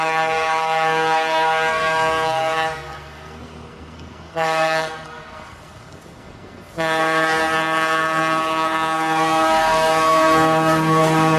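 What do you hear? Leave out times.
Diesel locomotive's multi-tone air horn sounding four blasts: long, long, short.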